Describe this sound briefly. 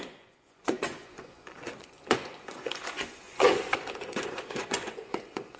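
Plastic retaining clips of a 2002 Jeep Liberty's driver door trim panel popping loose as the panel is pulled away from the door. A run of sharp snaps, cracks and knocks, with rubbing and scraping in between.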